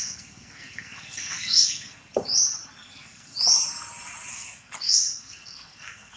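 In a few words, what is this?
bird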